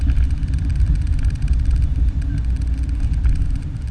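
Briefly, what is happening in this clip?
Steady low rumble of a car's engine and tyres heard from inside the cabin while driving.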